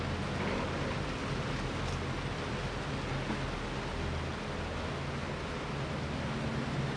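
Steady hiss of background noise with a faint low hum, even and unchanging throughout.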